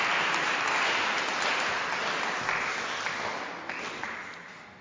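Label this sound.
audience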